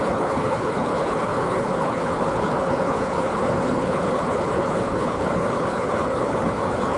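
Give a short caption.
A train's steady, even rumble with no distinct clicks or changes.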